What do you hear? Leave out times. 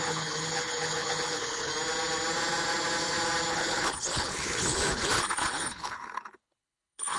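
Small drone's electric motors whining, the pitch rising and falling with the throttle.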